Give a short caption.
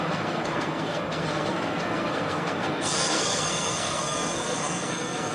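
SAR 'Bluebird' diesel railcar running on broad-gauge track, a steady rumble and clatter of wheels on rail.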